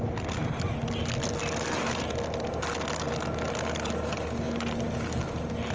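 Plastic balloon packet crinkling and rustling as it is shaken out, with a rapid patter of small clicks as the uninflated rubber balloons tumble onto the dry dirt.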